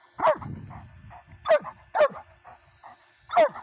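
A dog barking: five loud, sharp barks, two at the very start about half a second apart, two more about two seconds in, and one near the end, with softer short sounds between them.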